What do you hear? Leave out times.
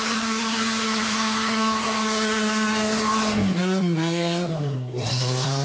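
Off-road 4x4's engine working under load: revs rising and falling with the throttle.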